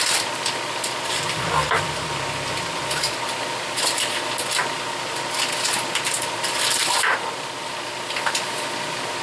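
Small stocking gifts and their wrappings being handled by hand: irregular crinkling and clicking of paper and plastic packaging, with a sharper click about two seconds in and the loudest snap about seven seconds in.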